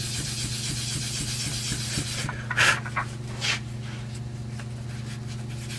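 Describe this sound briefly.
Colored pencil shading on paper: a continuous scratchy rubbing of the pencil lead over the sheet, breaking off briefly a few times, over a steady low electrical hum.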